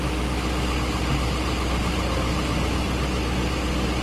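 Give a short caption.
Steady low engine hum of jet aircraft running on an airfield flight line.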